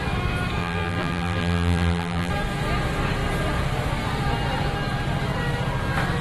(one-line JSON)
{"title": "彰化三民批發市場, Changhua City - Walking in the wholesale market", "date": "2017-03-18 09:14:00", "description": "Walking in the wholesale market", "latitude": "24.09", "longitude": "120.55", "altitude": "22", "timezone": "Asia/Taipei"}